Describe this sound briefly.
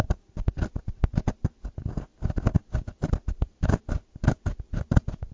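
Fingertips and fingernails scratching and rubbing quickly right on a handheld recorder's microphone capsules: a dense, fast run of scratchy clicks and rustles.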